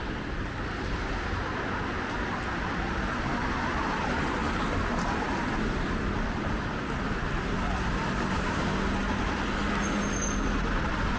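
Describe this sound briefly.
City road traffic.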